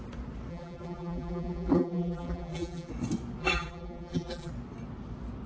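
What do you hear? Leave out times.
Glass swing-top storage jar being handled and opened.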